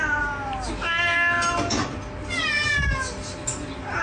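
Domestic cats meowing, about four meows in a row, each sliding down in pitch, while they beg for the food being cooked. A soft low thump about three seconds in.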